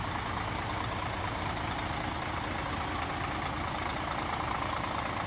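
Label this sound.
truck engine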